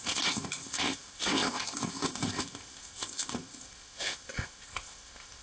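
Small plastic clicks and rattles as the HG Gundam Barbatos Lupus model kit is handled and fitted onto an action base's peg. The clicks come thick and fast for about three seconds, then a few separate clicks follow.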